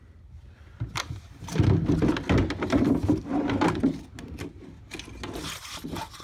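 Hard plastic being handled: a run of knocks and clattering for a few seconds, then lighter rubbing and clicks as the chainsaw and its plastic parts are moved about.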